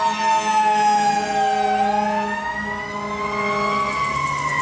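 Fire engine siren wailing, loud and steady in level: its pitch slides slowly down, climbs back up, and starts down again near the end.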